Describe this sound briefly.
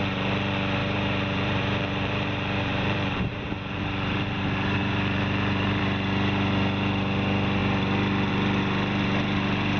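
Briggs & Stratton 675 series 190cc single-cylinder engine on a Troy-Bilt push mower running steadily just after starting on its automatic choke. Its clogged air filter has just been cleaned.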